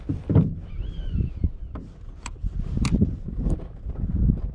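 Low rumble of wind and water around a small fishing boat, with several sharp clicks and knocks scattered through it and a faint short whistle that rises and falls about a second in.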